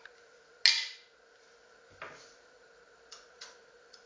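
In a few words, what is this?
knife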